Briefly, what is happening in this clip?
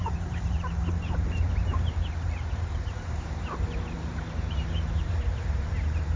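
A flock of young chickens peeping and clucking.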